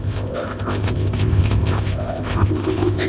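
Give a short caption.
Twelve-day-old Rottweiler puppies suckling at their mother: a run of faint wet clicks and smacks over a low steady hum.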